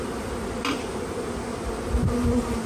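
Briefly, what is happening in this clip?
Honeybees buzzing steadily as they fly around newly installed package hives, stirred up from being shaken into the package.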